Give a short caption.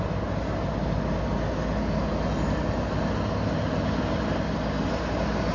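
A diesel freight train led by two CN locomotives rolls past close by, its engines running with a steady low drone. A few brief high-pitched wheel squeals come through several times.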